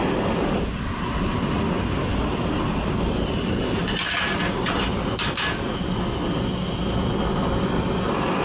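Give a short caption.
Oxy-acetylene cutting torch hissing steadily as it washes a broken bolt out of a steel casting, growing louder and brighter in several spells as the cutting oxygen is blown.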